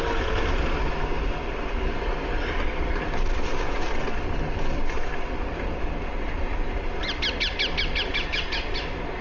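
Wind buffeting the microphone of a camera on a moving bicycle, a steady low rumble. About six and a half seconds in, a bird calls in a rapid series of about ten sharp notes lasting under two seconds.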